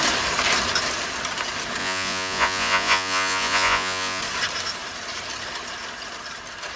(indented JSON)
{
  "title": "metal fence at Avebury stone circle crossing",
  "date": "2009-10-13 16:41:00",
  "description": "contact mics attached to a wire fence in Avebury catching wind and grass sounds.",
  "latitude": "51.43",
  "longitude": "-1.85",
  "altitude": "159",
  "timezone": "Europe/Tallinn"
}